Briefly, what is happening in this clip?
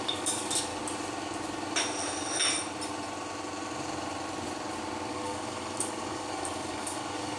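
A few light clinks of a metal spoon against a plate and a steel tiffin box as spices are spooned in.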